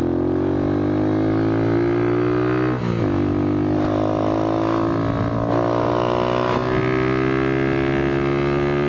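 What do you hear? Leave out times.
Honda CG Titan 150's single-cylinder four-stroke engine accelerating at full throttle through the gears. Its pitch climbs steadily after each upshift.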